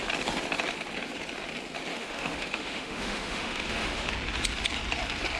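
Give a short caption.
A mountain bike on Schwalbe Ice Spike studded tyres riding over a packed snow trail, with a steady rush of tyre and wind noise on the camera microphone. A few sharp knocks from the bike come over bumps.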